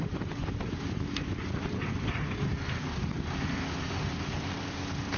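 A steady low engine rumble, with wind buffeting the microphone and a couple of faint knocks.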